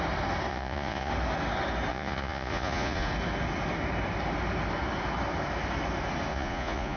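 Jet engines of a twin-engine Airbus A330 airliner running as it taxis past, a steady noise that slowly fades as it moves away.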